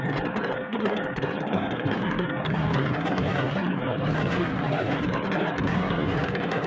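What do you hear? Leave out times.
Mascletà firecrackers going off in a dense, unbroken barrage of loud bangs, far too quick to count, merging into one continuous din.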